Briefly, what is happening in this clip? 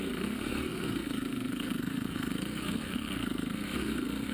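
Enduro dirt bike engine running under load on a rocky climb.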